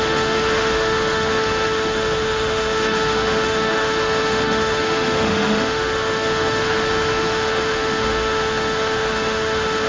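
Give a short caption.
Electric motor and propeller of an AXN Clouds Fly FPV plane in flight, heard from its onboard camera.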